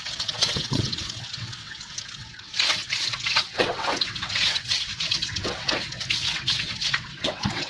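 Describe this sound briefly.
Egg batter frying in hot oil in a wok.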